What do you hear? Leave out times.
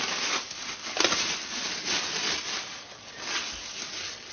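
Clear plastic wrap crinkling and rustling unevenly as it is peeled off a roast by hand.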